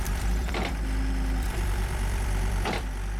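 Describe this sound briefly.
John Deere skid steer loader's diesel engine running under changing hydraulic load as it works a bale slicer. A mid-pitched tone cuts in and out in short spells.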